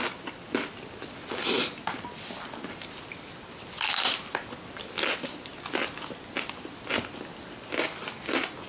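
Close-miked eating sounds: a few small mouth sounds, then a loud crunchy bite into a whole fresh jalapeño pepper about three and a half seconds in. Chewing follows, with a crunch about every two-thirds of a second.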